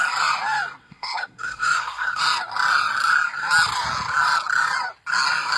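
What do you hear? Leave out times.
A flock of demoiselle cranes calling, many overlapping short calls that rise and fall in pitch.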